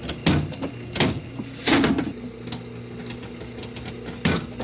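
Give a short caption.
Puffed rice cake machine running with a steady electric hum.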